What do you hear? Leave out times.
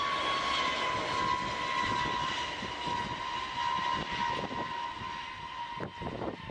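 Boeing B-52H Stratofortress landing and rolling out on its eight TF33 turbofan engines: a loud jet whine that falls steadily in pitch as the bomber passes, over a low rumble with gusts of wind buffeting the microphone.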